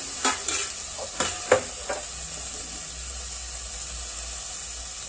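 Chopped tomatoes sizzling in hot mustard oil and fried spices in a karahi: a steady frying hiss. A few short metal clinks come in the first two seconds.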